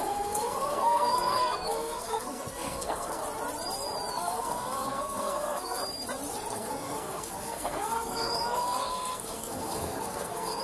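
A shed full of caged brown laying hens clucking and calling at once, many voices overlapping. A short high chirp cuts through about every two seconds.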